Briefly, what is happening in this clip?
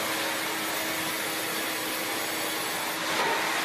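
Large log band saw ripping through a big log on its carriage: a steady cutting noise with a constant hum.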